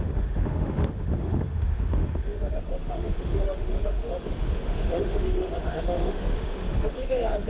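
KTM Duke 200 motorcycle on the move, its engine and heavy wind buffeting on the microphone making a steady low rumble. A faint voice comes in underneath from about two and a half seconds in.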